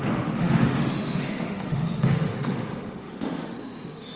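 A basketball bouncing irregularly on a hardwood gym floor amid players' running footsteps, with short high sneaker squeaks on the court in the second half.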